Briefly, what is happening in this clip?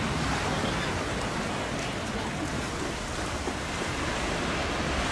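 Steady rushing noise of surf and wind buffeting the microphone at the shore, with no distinct engine tone standing out.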